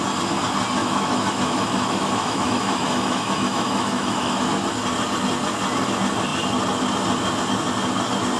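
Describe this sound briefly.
Used-oil burner stove running: a loud, steady hum and rush that stays even throughout.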